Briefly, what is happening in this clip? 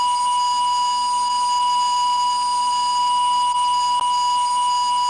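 Broadcast line-up test tone played with colour bars.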